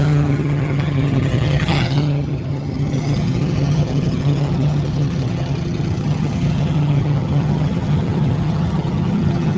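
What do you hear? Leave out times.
Classic and vintage car engines running and being revved as the cars drive off one after another.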